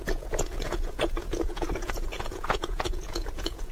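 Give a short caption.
Close-miked chewing and wet lip smacking as soft, saucy food is eaten, with a constant stream of short smacks and clicks.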